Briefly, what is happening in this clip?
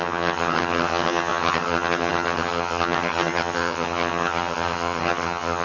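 Wind rushing over the microphone of a camera riding along in a road bike race, a steady dense rush with no letup.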